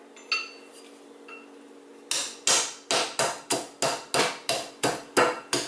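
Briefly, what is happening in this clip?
Heavy granite pestle pounding in a granite mortar.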